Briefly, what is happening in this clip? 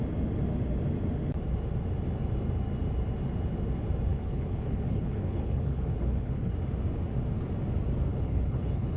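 Steady cabin noise of a Boeing 777-300ER in cruise: an even, low roar of airflow and engines.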